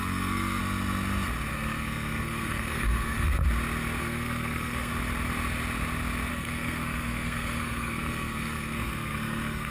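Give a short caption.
ATV engine running as the quad drives along a sand beach.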